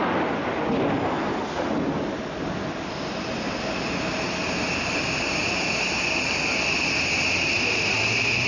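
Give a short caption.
JR West 323 series electric train pulling out and accelerating: a steady high whine and a motor whine that climbs steadily in pitch as it gathers speed, over the rumble of wheels on the track.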